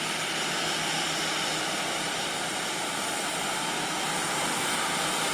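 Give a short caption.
Boeing 737-800's CFM56-7B turbofan engines spooling up to takeoff thrust.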